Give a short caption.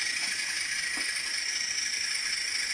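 HO-scale Broadway Limited Trackmobile model running on the track, its DCC sound decoder playing a diesel engine sound through the model's small onboard speaker.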